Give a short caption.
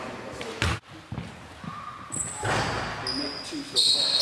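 Indoor basketball game: a ball bouncing on a hardwood court, sneakers squeaking and players' voices calling out, all echoing in a large gym. The sound changes abruptly several times as short clips are cut together.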